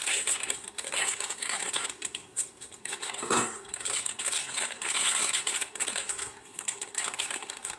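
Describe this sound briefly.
Foil wrapper of a block of cream cheese crinkling in irregular bursts as it is torn open and peeled back.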